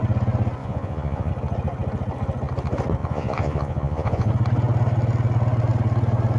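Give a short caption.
Motorcycle engine running steadily while riding.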